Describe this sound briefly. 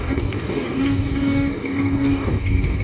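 Off-road buggy's engine held at high revs with a steady note while it crawls up a slickrock ledge.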